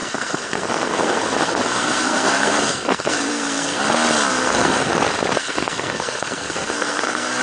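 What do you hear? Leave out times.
Off-road rally motorcycle engine revving up and down as it is ridden along a gravel track, over a steady noisy rush of wind and tyres.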